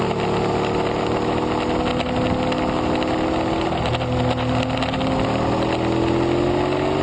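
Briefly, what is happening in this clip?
Ducati 848 Evo L-twin engine at track speed, revs climbing and falling through gear changes and corner entries.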